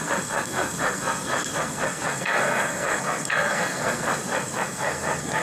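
Rhythmic splashing of a swimmer kicking at the surface of a pool, about four splashes a second, with two louder splashes near the middle.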